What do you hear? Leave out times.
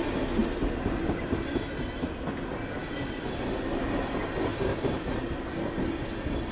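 Freight train of black ethanol tank cars rolling past at close range: a steady rumble of steel wheels on rail with rapid clickety-clack over the rail joints, and a faint thin high tone running through it.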